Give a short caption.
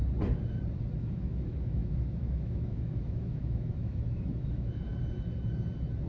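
Interior noise of a moving FrontRunner commuter rail car: a steady low rumble with occasional clicks and knocks from the wheels on the track.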